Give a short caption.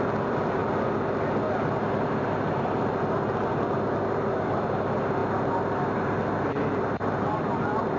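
Vehicle engine running steadily under way, heard from on board, with a constant steady tone over the engine noise.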